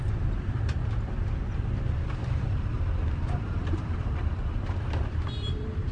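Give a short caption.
Steady low engine rumble heard inside the cab of a bus-based motorhome creeping through heavy traffic, with a few short clicks.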